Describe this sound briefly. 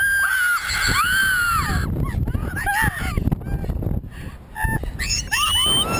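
A woman and a boy screaming and laughing on a Slingshot ride.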